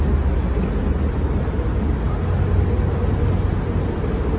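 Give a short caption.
Railroad grade-crossing warning bell ringing steadily while the crossing signals malfunction.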